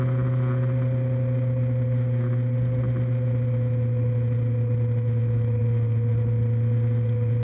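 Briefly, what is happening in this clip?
2003 Kawasaki Z1000's inline-four engine running steadily while riding along at a constant pace, its note rising and easing slightly with the throttle.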